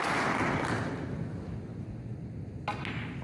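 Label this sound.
applause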